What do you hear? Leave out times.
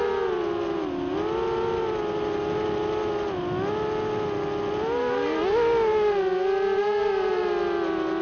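Racing quadcopter's four Multistar Elite 2306 2150 kV brushless motors spinning 5-inch Dalprop props, heard from the camera on board: a loud whine whose pitch keeps rising and falling with the throttle.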